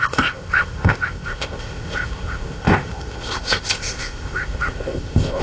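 Domestic chickens clucking, with a few sharp knocks; the loudest knock comes about three seconds in.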